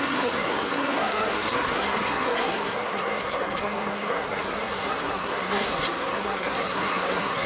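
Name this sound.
car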